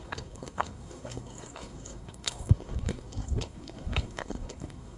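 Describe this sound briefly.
Close-miked chewing with irregular wet mouth clicks and smacks.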